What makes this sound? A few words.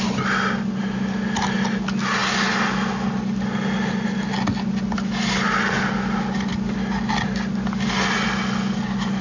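carving knife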